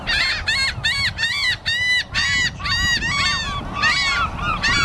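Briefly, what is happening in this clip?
A large flock of gulls calling together: many short, overlapping cries that rise and fall in pitch, forming a constant loud clamour over a low rumble.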